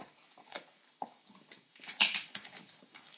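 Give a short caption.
Labrador chewing a veal leg bone.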